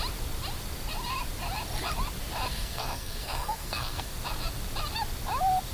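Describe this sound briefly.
A pack of coyotes yipping and howling together.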